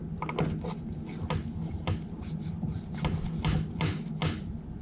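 Light metal clicks and taps as a valve lifter is fitted by hand into its bore in a Farmall H engine block, with three sharper clicks in quick succession past the middle.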